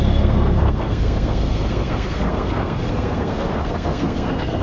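KTM Duke 200's single-cylinder engine running at a steady note that drops away about a second in, leaving wind rushing over the microphone and the noise of the bike moving along.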